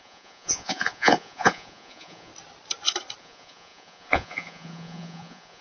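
A run of light clicks and taps, then one sharp knock about four seconds in, as a blue jay lands on a seed-covered feeder platform.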